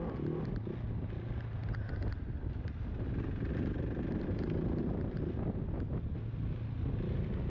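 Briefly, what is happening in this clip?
Motorcycle engine running at a steady pace while riding on a snowy track, with wind on the microphone and tyres on snow and ice.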